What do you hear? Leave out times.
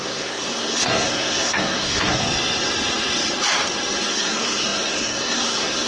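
BR Standard Class 5MT 4-6-0 steam locomotive 73082 moving slowly at close range, with a steady hiss of escaping steam that grows louder.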